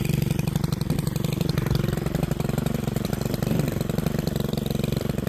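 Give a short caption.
Stihl KombiMotor KM 131R's small 4-MIX engine running at high throttle, driving a power scythe attachment.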